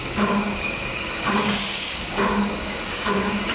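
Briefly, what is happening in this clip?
A small 0-4-0T saddle-tank steam locomotive hissing steam.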